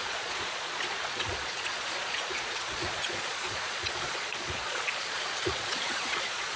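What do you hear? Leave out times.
Steady outdoor background hiss, with faint scattered clicks and rustles of hands picking through a banana-leaf wrap of cooked fish.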